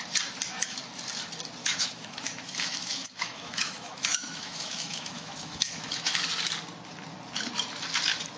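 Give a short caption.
A front-wheeled walker with tennis-ball glides being pushed along concrete, with shuffling footsteps: an irregular, steady run of scrapes, clicks and knocks.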